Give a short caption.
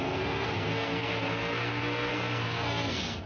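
A drag car's 440 big-block V8 running at full throttle down a drag strip, rising in pitch through the gear changes.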